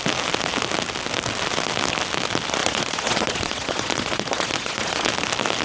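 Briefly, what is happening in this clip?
Light rain pattering steadily, with many separate drops ticking sharply over the even hiss.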